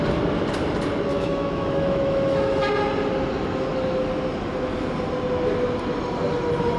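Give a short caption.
A New York City subway 7 express train running at speed, heard from inside the car: a steady rumble and clatter of wheels on rail, with long, slowly gliding squeal tones.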